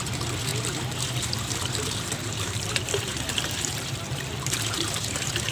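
Small fountain jet spurting up in a shallow water channel, splashing and trickling steadily as a child's hand breaks the stream. A steady low hum runs underneath.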